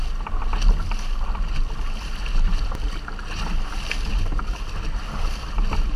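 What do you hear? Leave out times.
Water rushing and splashing past the hull and rudder of an inflatable sailboat under sail, with wind buffeting the microphone as a fluctuating low rumble.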